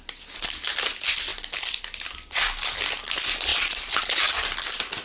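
Wrapper of a pack of football trading cards being torn open and crinkled by hand, a run of quick, faint crackles with a louder one about two and a half seconds in.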